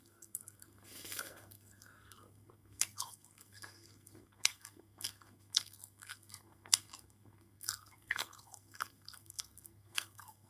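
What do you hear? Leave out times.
Close-up eating sounds: wet chewing and irregular lip smacks as someone eats meat curry by hand, with squishing as fingers pull the meat apart in the gravy.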